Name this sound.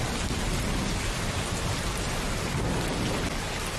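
rain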